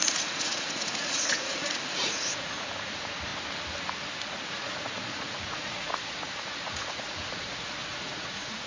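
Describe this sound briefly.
A wood fire crackling under a wok of chicken soup simmering.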